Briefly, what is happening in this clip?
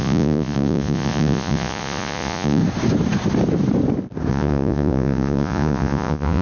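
Wind buffeting the camcorder microphone in uneven gusts.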